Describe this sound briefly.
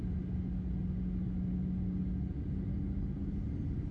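Steady jet airliner cabin rumble from the engines and the airflow, heard from a window seat over the wing.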